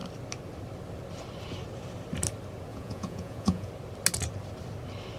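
Sparse small plastic clicks and taps from handling an opened gaming mouse as its replacement USB cable is pressed into place inside the shell, with the sharpest cluster of clicks about four seconds in.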